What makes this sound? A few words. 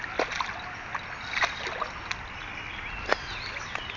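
water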